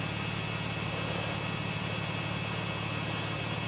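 A steady, unchanging low mechanical hum, like an idling engine, over an even hiss.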